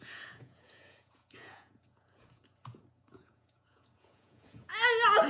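A boy eating snow: three short breathy huffs through the mouth and a few faint clicks, then near the end a loud voice cry whose pitch wavers up and down.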